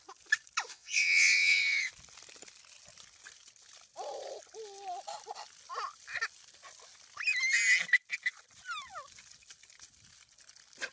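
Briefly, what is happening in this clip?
A baby squealing and shrieking with laughter in short bursts.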